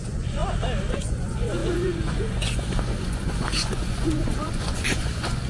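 Indistinct voices of people walking past, with a few scattered footstep clicks over a low steady rumble.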